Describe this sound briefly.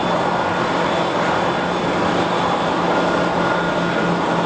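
Airbus A320 jet engines running steadily at low power: a continuous whine and rumble from the airliner during pushback and taxi.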